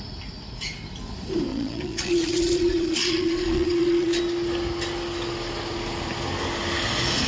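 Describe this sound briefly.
Power-operated level crossing swing gates moving.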